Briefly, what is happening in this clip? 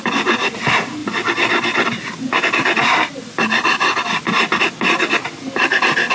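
Wooden graphite pencil scratching on paper in many quick, short sketching strokes with brief pauses between them.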